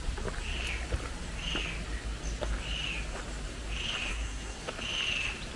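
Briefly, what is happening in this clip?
An animal call.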